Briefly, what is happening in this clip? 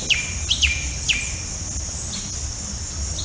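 A steady, high-pitched trilling of insects runs throughout, over a low rumble of wind.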